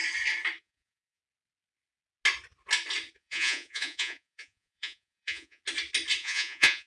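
Metal main bearing caps clinking and clanging as they are dropped one after another onto the engine block's main studs and saddles, without the crankshaft in. A cluster of clinks right at the start, then a quick run of them from about two seconds in, the sharpest just before the end.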